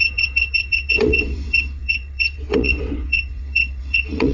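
Klein Tools ET310 circuit breaker finder receiver beeping: a run of short high beeps, about five a second at first and then slowing to about three a second, with a few light knocks among them. The beeping, with its green light, marks the breaker that feeds the traced circuit.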